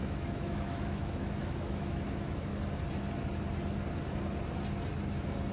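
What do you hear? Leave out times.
Steady drone of an engine running at constant speed, an even hum at several pitches over a noisy rumble, with no change in speed.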